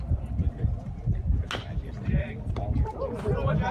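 Spectators' voices murmuring in the background, with a single sharp crack of the baseball in play a little before the middle.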